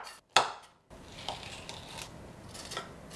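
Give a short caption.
Kitchen knife chopping chili peppers on a wooden cutting board: irregular sharp knocks of the blade against the board, in several short runs.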